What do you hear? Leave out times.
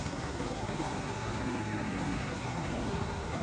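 Single-cylinder diesel engine of a công nông farm vehicle running hard under load as its wheels churn in mud.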